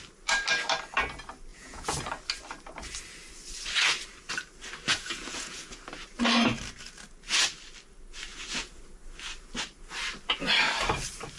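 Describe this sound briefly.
Metal hand tools clinking and knocking against the BMW N55 crankshaft hub bolt as a socket and long breaker bar are fitted for its final angle-torque.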